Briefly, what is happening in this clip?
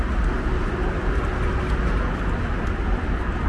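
City street traffic: motor vehicles running on a nearby road as a steady low rumble.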